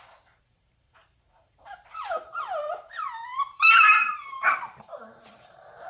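Seven-week-old American Bully puppies whining and yelping: a run of short falling whines, a louder yelp about three and a half seconds in, then a longer, lower whine near the end.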